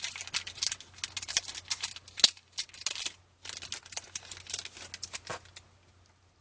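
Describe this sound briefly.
Foil trading-card pack wrapper crinkling and tearing as it is peeled open by hand.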